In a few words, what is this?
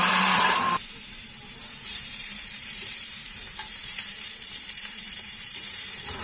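blender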